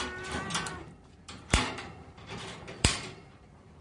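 A cat's short meow, then two sharp metallic clicks about a second and a half apart as the metal hook-clip latch on a wire cage door is handled.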